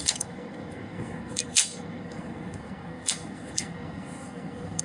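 Semi-automatic pistol being loaded and made ready: about five short, sharp metallic clicks as the magazine is seated and the slide is worked to chamber a round.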